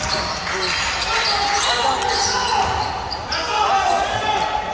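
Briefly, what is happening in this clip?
A basketball dribbled on a wooden gym floor, its bounces echoing in a large gym, with players and spectators calling and shouting throughout.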